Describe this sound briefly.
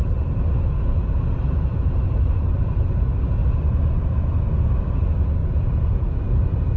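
Semi-truck cab at highway cruise: a deep, steady drone of the engine and road noise, unchanging throughout.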